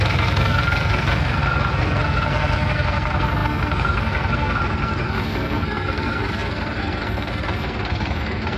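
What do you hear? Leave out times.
Truck's diesel engine running steadily at low revs, its rapid low pulse continuing without change.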